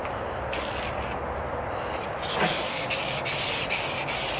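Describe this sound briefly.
Sandpaper on a block being rubbed back and forth by hand along the flat of a 1084/15N20 Damascus steel chef knife blade held in a vise, hand-sanding toward a 600-grit finish. The rasping strokes run steadily.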